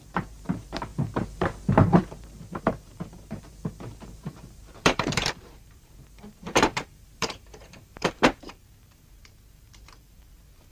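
A quick, irregular run of sharp wooden knocks and thuds, with a short scraping burst about four and a half seconds in and a few louder knocks after it, fading to faint ticks near the end.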